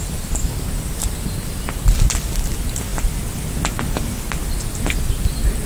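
Wood campfire crackling, with a handful of irregular sharp pops, the loudest about two seconds in.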